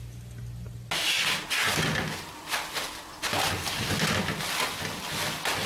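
A low steady hum gives way about a second in to irregular bursts of paper rustling and light rattling as a kitten tugs at and shreds toilet paper hanging from the roll.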